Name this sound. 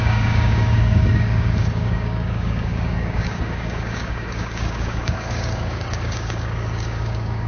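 tractor engine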